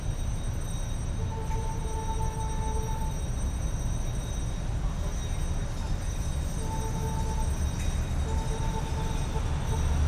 Recorded w/ Sound Devices 633 and LOM Stereo USIs